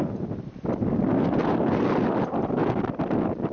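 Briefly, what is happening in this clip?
Wind buffeting the camcorder microphone, a low rushing noise that comes in gusts.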